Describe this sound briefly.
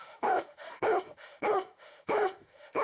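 Dogs barking.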